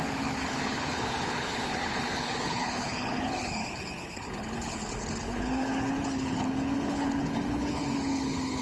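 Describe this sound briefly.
JCB 3DX backhoe loader's diesel engine running hard as the front loader works, its revs rising and falling, with a higher whine that follows the revs.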